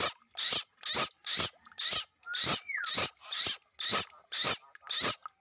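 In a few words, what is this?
animal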